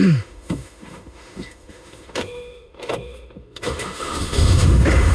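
Mini Cooper R50's four-cylinder petrol engine starts about three and a half seconds in and runs roughly, with one sharp backfire pop a second later. It is misfiring badly and running on only some of its cylinders, which the owner traces to a dead injector and no compression on cylinder one.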